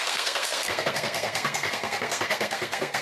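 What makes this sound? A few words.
ice rattling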